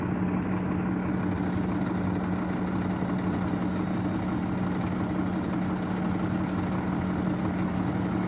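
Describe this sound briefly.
Heavy diesel truck engine idling steadily.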